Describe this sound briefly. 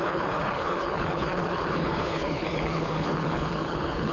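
Steady wind and road noise from riding an e-bike.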